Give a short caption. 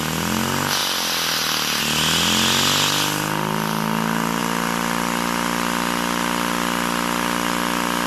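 Home-built Lego air turbine spun by a vacuum cleaner hose, whirring with a siren-like tone over the steady running of the vacuum cleaner.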